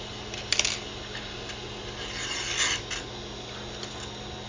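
Metal parts of a 3D printer's Z-axis being fitted by hand: a sharp click about a second in, then a scraping rub near three seconds, followed by a few light clicks, as the threaded rod, set collar and bearing are worked into place.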